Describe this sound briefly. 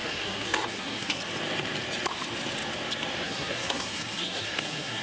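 Tennis rally on a hard court.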